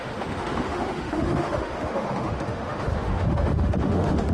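Ride-on miniature railway train running along the track, its wheels rumbling on the rails, the rumble growing louder in the second half with a run of clicks near the end.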